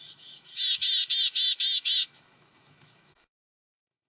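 Black-capped chickadee giving its chick-a-dee call: a quick run of about six harsh, repeated 'dee' notes starting about a second in. Fainter high notes come before and after, and the sound cuts off suddenly near the end.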